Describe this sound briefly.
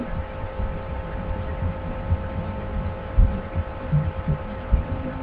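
Steady electrical hum made of several steady tones, with faint, irregular low thumps scattered through it.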